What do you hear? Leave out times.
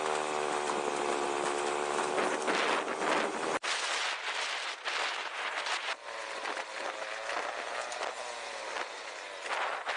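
Engine of a moving vehicle running steadily, its note rising and falling slightly with speed, with wind rushing over the microphone.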